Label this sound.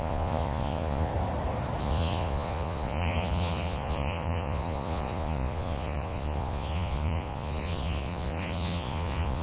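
insect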